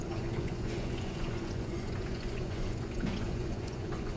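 Empanadas deep-frying in hot oil in a small pot: a steady sizzle of vigorous bubbling with fine crackles throughout.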